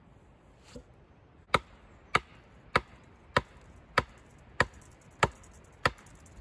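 Eight sharp, evenly spaced blows, a little under two a second, starting about one and a half seconds in. The sound cuts off abruptly near the end.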